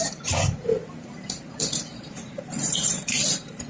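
A tablespoon scooping coarse salt from a plastic container and sprinkling it over meat in a pot of water: a single soft knock about half a second in, then faint gritty rustling of the salt near three seconds.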